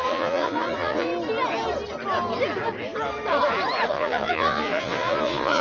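A crowd's many overlapping voices chattering at once, growing louder near the end.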